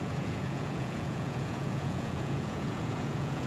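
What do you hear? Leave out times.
Tractor-mounted combine harvester, a Sonalika WorldTrac 60 2WD tractor's diesel engine driving a Vikas combine attachment, running steadily under load as it cuts and threshes a standing grain crop; a loud, even mix of engine drone and clattering harvester machinery.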